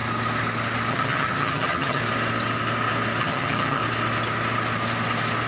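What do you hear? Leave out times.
Tractor-driven grain thresher running steadily off the tractor's PTO shaft: the tractor engine and the thresher's spinning drum and fans make a constant drone with a steady high whine.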